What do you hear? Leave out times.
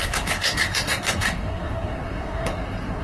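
Gel ball speed loader clicking as it is pushed to feed gel balls into a gas blow-back pistol magazine.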